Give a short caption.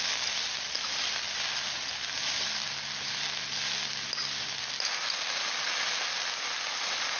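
Sirloin steak, chicken, peppers and onions sizzling on a hot oiled cooking stone, a steady frying hiss as the steak sears.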